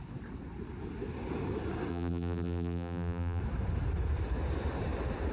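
Small waves breaking and washing onto a sandy beach, with wind buffeting the microphone in low rumbles that grow stronger about one and a half seconds in. The surf sound stops abruptly near the end.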